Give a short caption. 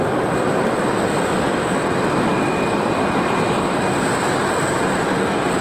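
Steady airport apron noise: a constant rush of ground equipment and aircraft at a distance, with a thin, steady high whine over it and no single event standing out.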